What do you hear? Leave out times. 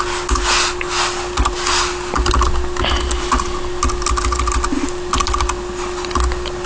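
Typing on a computer keyboard: irregular bursts of keystrokes, over a faint steady hum.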